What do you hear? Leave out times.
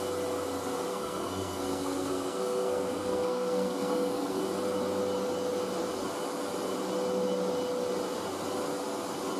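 A 1997 Hoover Purepower U3120 upright vacuum cleaner running on carpet as it is pushed around, its motor holding a steady whine. It runs sweetly, with only a little vibration from the brush roll.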